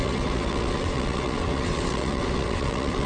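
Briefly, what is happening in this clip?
Diesel engine of heavy construction equipment running steadily at an even speed, a constant drone with no change in pitch or load.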